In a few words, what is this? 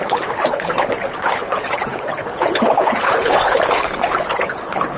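sea waves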